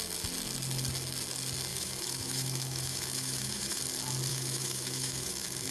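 MIG/MAG welding arc in EWM coldArc short-arc mode, hissing and crackling steadily as the first (root) layer is laid on a steel joint. A low steady hum runs underneath from about half a second in.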